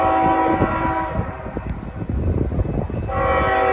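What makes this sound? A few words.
train horn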